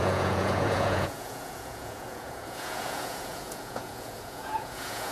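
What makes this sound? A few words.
blender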